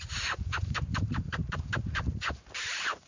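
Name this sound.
tongue clicking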